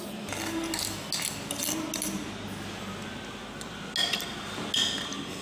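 Metal spoon clinking against a bowl while stirring sugar into milk with longan fruit: a few light taps, then three sharper, ringing clinks in the second half.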